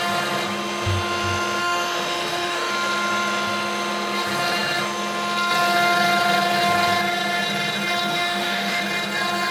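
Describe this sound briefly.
CNC router spindle running steadily as a 6 mm ball-nose cutter carves MDF.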